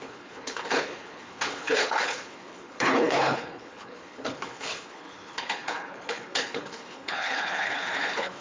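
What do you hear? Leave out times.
Scattered clicks and metallic knocks from a screwdriver, loose screws and hands on the sheet-metal chassis of an LG LCD monitor being unscrewed.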